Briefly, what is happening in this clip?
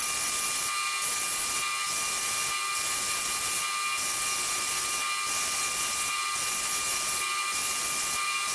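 KMG belt grinder running with a steady whine while a steel ball peen hammer head is ground against the moving belt, the grinding hiss rising and falling as the piece is pressed on and eased off.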